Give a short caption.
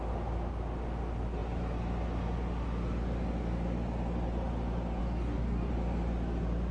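Engine and propeller of a single-engine light aircraft droning steadily, heard inside the cabin.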